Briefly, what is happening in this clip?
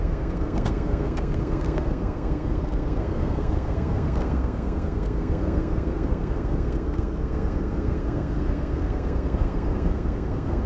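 Royal Enfield Interceptor 650's parallel-twin engine running at road speed under the rider, mixed with heavy wind rush on a helmet-mounted camera.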